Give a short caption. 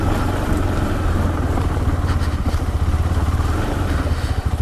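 KTM 390 Adventure's single-cylinder engine running at low, steady revs off-road, with a few sharp clicks and scrapes over it.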